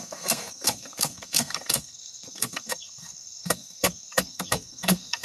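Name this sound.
clicks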